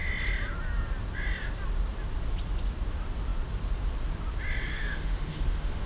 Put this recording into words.
in a hurry, had to escape the rain, which quickly approached while recording, (Sony PCM D50, Primo EM 172)